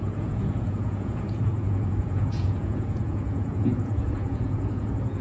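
A steady low hum throughout, with faint chewing and a few soft mouth clicks of a person eating a shawarma wrap.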